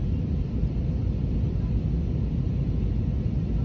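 Airbus A320 in flight heard from inside the cabin: a steady, loud, low rumble of the engines and rushing air, with a faint steady hum.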